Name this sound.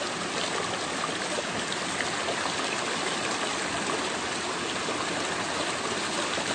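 flowing water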